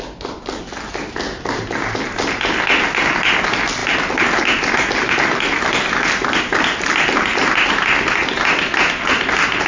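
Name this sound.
applause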